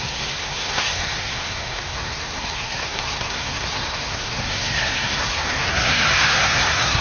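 Chicken breast topped with melted cheese sizzling steadily in a hot pan, the sizzle swelling louder for about a second near the end.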